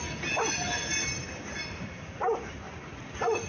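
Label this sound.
dog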